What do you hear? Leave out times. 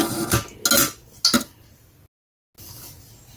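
Kitchen knife clinking and scraping against a stainless steel pot while boiled potatoes are peeled.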